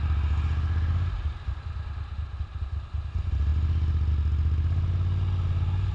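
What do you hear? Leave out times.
Motorcycle engine running with wind rumbling on the microphone.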